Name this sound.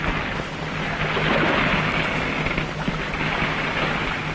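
wind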